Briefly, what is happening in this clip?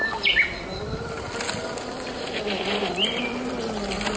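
Scale RC rock crawler's electric motor and gears whining, the pitch wavering up and down as the throttle changes, with birds chirping several times.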